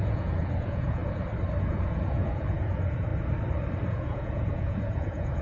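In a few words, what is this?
ship engine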